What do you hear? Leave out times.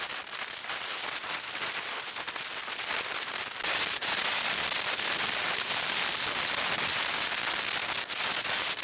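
Loud wind buffeting and crackling on a bicycle-mounted action camera's microphone while riding along the road.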